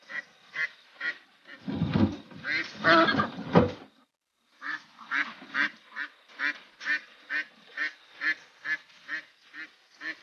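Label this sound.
duck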